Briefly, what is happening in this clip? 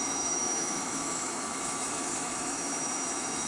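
Miniature aircraft rate gyro's AC-motor rotor running on a two-phase 400 Hz supply: a high, thin whine over a steady hiss.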